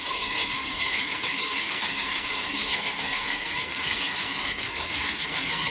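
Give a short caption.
Hand-cranked forge blower turning steadily, a continuous whir with a fast, even rattle from its gearing, blowing air into the charcoal fire that heats the joint of a bandsaw blade being joined.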